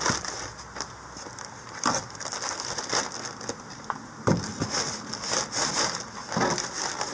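Plastic and styrofoam packaging being handled as a motor is unpacked: crinkling and crunching, with a few sharp clicks and knocks, the loudest about one and a half seconds in and about halfway through.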